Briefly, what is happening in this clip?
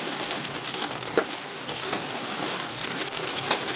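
Hail and heavy rain drumming on a car's roof and windscreen, heard from inside the cabin, as a dense steady patter.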